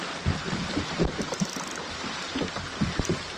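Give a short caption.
Light water slaps and scattered knocks and clicks from a sit-on-top fishing kayak's hull and rod gear.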